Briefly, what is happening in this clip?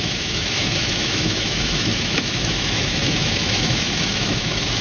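Heavy rain falling on a car's roof and windshield, heard from inside the car as a steady, even hiss.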